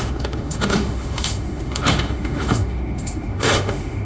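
Scattered clicks and knocks of a receipt printer being handled as the paper roll is loaded, with a sharp snap about three and a half seconds in as the paper cover is pressed shut.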